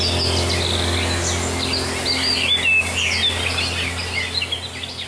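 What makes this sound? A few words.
background music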